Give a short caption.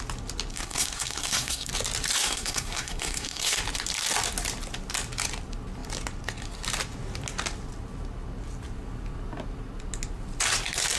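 Foil trading-card pack wrappers crinkling and tearing as gloved hands open them and pull the cards out.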